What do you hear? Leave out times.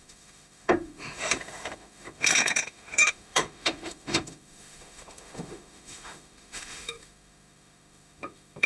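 Metal socket tools clinking and knocking against a bolt and each other as a socket and extension bar are fitted and worked under the car. The sharp clinks come in irregular clusters.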